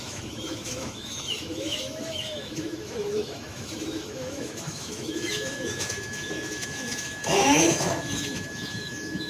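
Domestic pigeons cooing repeatedly in low, rounded calls, with a brief loud burst of noise about three-quarters of the way through.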